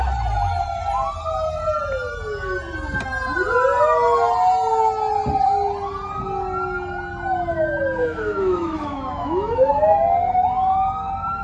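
Several fire truck sirens wailing at once, their pitches rising and falling out of step with each other.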